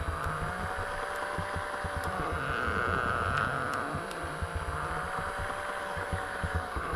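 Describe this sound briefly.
Motorized toy baby doll moving: its small motor whines, rising and falling in pitch.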